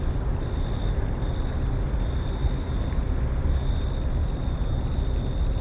and night creature sounding dry leaves behind walnut tree
Maribor, Slovenia, 8 August 2013